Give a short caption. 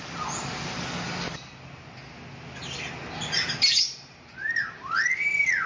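Caged hill myna squawking and whistling.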